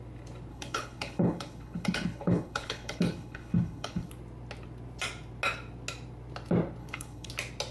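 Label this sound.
spoon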